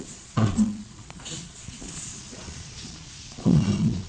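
Handling noise as a classical guitar is picked up and its player sits down with it: a dull thump about half a second in and another near the end, with faint rustling between.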